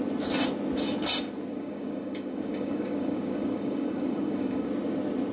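Metal cutlery of a spoon-and-fork bird sculpture clinking as it is handled and bent, with a cluster of sharp clinks about half a second in and a few lighter ticks later, over a steady low hum.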